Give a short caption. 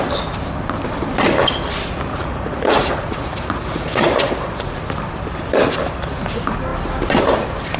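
Tennis ball struck back and forth in a long baseline rally.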